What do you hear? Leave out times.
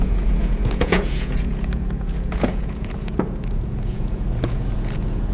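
A cat eating cooked rice from a plastic tub close to the microphone: irregular short clicks and smacks of chewing and licking, over a steady low hum.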